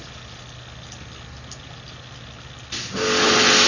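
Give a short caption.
Electric pressure washer running steadily: a motor hum under the hiss of the water jet.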